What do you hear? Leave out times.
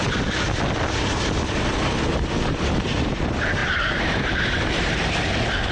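Rental kart's Honda GX390 single-cylinder four-stroke engine running under load, its pitch rising and falling through the lap. Tyres squeal through several corners.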